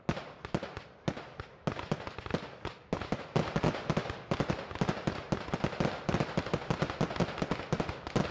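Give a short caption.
Fireworks display.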